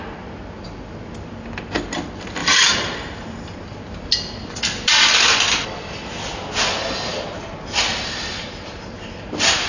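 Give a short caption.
Metal engine parts knocking and clinking against the aluminium block of a Nissan GT-R V6 engine as it is assembled: about eight separate knocks, each with a short ringing tail.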